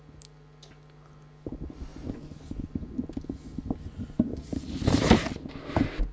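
Irregular soft knocks and rustling close to a microphone, with a louder rustle about four and a half seconds in, over a steady low electrical hum.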